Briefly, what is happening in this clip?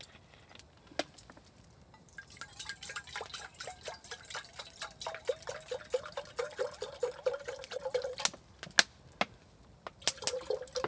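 Water poured from a plastic bottle into a stainless steel biscuit tin used as a cooking pot.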